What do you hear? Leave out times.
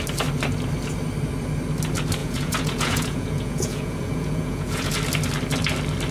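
A bag crinkling and rustling in several bursts of crisp crackles as spring rolls are put into it, over a steady low hum.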